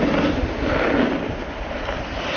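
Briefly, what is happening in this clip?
Wind buffeting the microphone and the hiss of sliding fast down a groomed slope over packed snow, swelling and easing.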